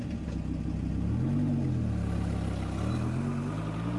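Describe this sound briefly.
Dodge Viper GTS V10 engine starting.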